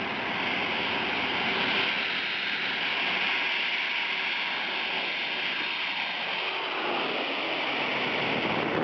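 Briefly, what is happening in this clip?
Airbus A310 airliner's twin jet engines, a steady jet rumble and whine that slowly grows louder as the plane makes a low, gear-down pass toward the listener.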